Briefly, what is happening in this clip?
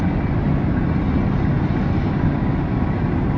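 Steady low rumble of a moored ferry's machinery and funnel exhaust, with a faint even hum on top.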